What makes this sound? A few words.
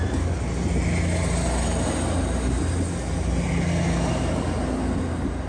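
diesel train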